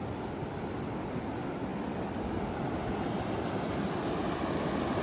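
A river rushing: a steady wash of water noise, growing slowly louder.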